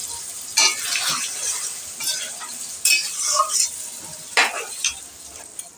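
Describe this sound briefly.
Mutton and potato curry sizzling in an aluminium kadai just after a little water has gone in, a steady hiss.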